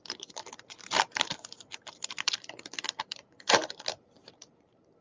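A baseball card pack's wrapper crinkling and tearing as it is opened: a quick, irregular run of crisp crackles that stops a little over four seconds in.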